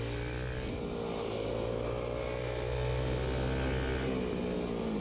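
Small off-road vehicle's engine pulling steadily on a dirt trail, its pitch rising gently through the middle, then dropping about five seconds in as the throttle eases off.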